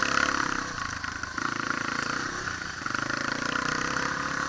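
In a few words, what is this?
motorcycle engine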